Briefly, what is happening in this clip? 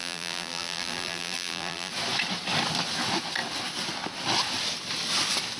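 Rustling and rattling as a backpack and a plastic bag are rummaged through by hand.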